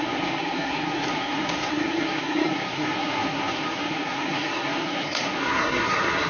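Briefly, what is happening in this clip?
Storm Vulcan Blockmaster 85B cylinder-head milling machine running with a steady mechanical hum, set up for a very light exploratory pass across a Jeep 258 head.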